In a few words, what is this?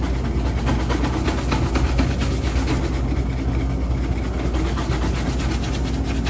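shoe brush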